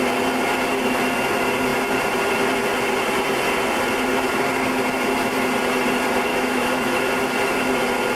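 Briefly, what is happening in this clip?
Steady drone of a Short Tucano's turboprop engine and propeller in flight: a constant hum with several held tones over a broad rushing noise.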